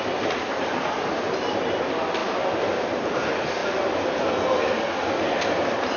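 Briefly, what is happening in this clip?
Busy subway station concourse ambience: many footsteps, indistinct commuter voices and the murmur of a large underground hall.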